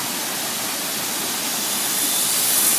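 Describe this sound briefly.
Steady roar of a large waterfall.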